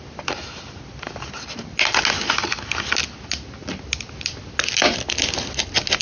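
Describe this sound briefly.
Hands opening and handling a hard plastic case and tapping yellow powder out of it onto slime: clusters of sharp clicks, rattling and crackling with short pauses between.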